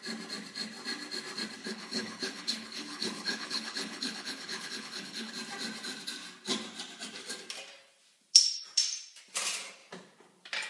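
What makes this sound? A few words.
handsaw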